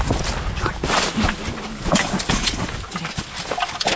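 Dry grass brush rustling and crackling, with irregular footsteps and knocks, as a person pushes through and settles into a grass-covered hunting blind.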